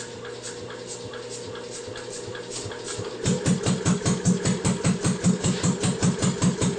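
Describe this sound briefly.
Homemade single-cylinder engine with a heavy flywheel being spun over by an electric starting motor on a belt: a steady motor hum with light regular clicking.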